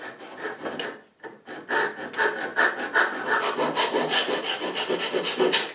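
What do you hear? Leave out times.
Hand file rasping back and forth across a wooden patch in a crown molding, trimming it flush.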